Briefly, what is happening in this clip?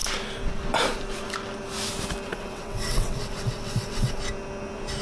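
Handling noise from a handheld camera: hands rubbing and knocking against the device near its microphone, with a few sharp clicks and a faint steady hum underneath.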